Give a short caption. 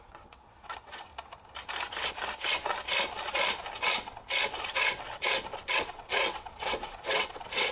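Hook tool cutting shavings from the inside of a jacaranda bowl spinning on a pole lathe: rapid, rhythmic scraping cuts in three long runs, with two short pauses between them.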